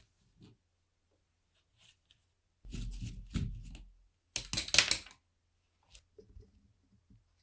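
A nut driver working the nuts off the steel bracket of an old transformer: small metal clicks and a grinding scrape about three seconds in, then a short burst of sharp metallic clatter around five seconds in.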